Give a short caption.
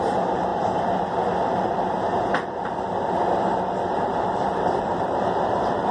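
Metro Red Line subway train running through a tunnel, heard from inside the car: a loud, steady running noise.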